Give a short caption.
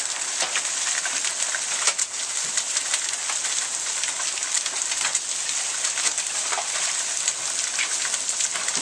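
Hail and rain falling on a lawn and pavement: a steady, dense patter dotted with many sharp ticks of hailstones striking.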